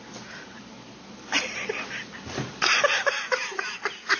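People laughing in short, quick bursts from about halfway through, after a quieter start.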